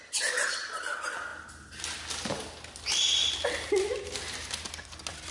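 An angry galah cockatoo giving short squawks and mumbled calls, with a sharp high squawk a little past halfway, among scuffles and small taps on crumpled packing paper and a hardwood floor.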